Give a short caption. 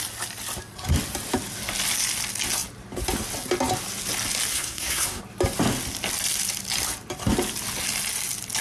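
Raw lamb mince being squeezed and kneaded by a gloved hand in a stainless steel tray: wet squishing with irregular knocks against the metal tray.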